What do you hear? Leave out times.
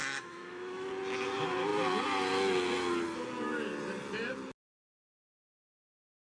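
Mini sprint car engines running hard on a dirt oval, their pitch rising and falling as the cars go round.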